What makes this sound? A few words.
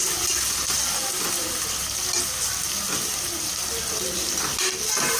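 frying onions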